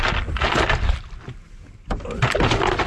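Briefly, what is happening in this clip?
Knocks and scuffing on a bass boat's deck over a steady low hum.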